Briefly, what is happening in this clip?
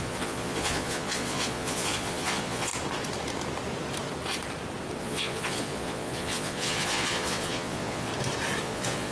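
Sheet of tissue-foil origami paper being folded and creased by hand: faint, irregular crackling and crinkling with sharp little clicks as the foil is bent and pressed flat.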